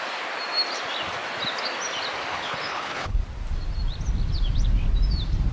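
Small birds chirping over the steady rush of a valley stream. About two and a half seconds in, the sound cuts abruptly to a low, uneven rumble of wind on the microphone, and the birds keep chirping.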